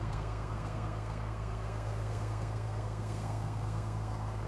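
Fire truck's engine running steadily, a constant low drone as it drives the water pump feeding the hose line.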